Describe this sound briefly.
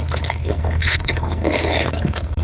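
A person eating instant noodles close to the microphone: slurping noodle strands and chewing with small wet clicks.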